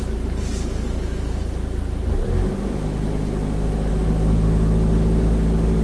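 Engine of a manual-gearbox Peugeot car, heard from inside the cabin while driving. About two seconds in, the engine note briefly breaks at a gear change, then runs steadier and louder as the car picks up speed.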